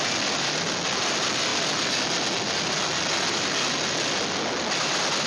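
Freight train of tank cars and covered hoppers rolling past close by: a loud, steady noise of steel wheels running on the rails.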